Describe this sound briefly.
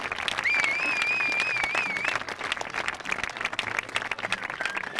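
Audience applause at a curtain call: dense, steady clapping from a large crowd.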